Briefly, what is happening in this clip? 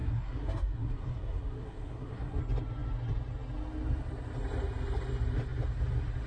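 Steady low rumble of wind and road noise while riding a Segway D40X electric kick scooter, with a few faint clicks and a faint steady whine above it.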